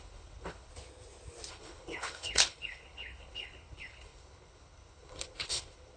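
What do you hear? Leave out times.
Scattered sharp clicks and snaps of plant stems being picked from a climbing vine, about six in all.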